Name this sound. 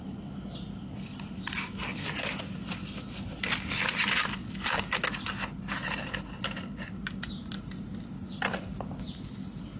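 packaging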